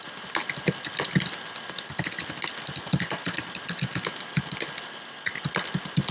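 Typing on a computer keyboard: a fast run of light key clicks with a few short pauses, as a line of text is typed out.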